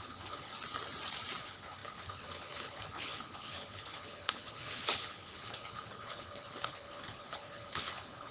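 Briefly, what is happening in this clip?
Rustling and snapping of leaves and twigs as a person pushes through and grabs at dense undergrowth, with scattered sharp cracks, a few of them loud. Under it runs a steady faint high hum.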